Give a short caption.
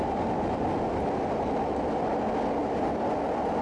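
Steady wheel and track noise inside a CTA 2600-series rapid-transit car running at speed through a subway tunnel.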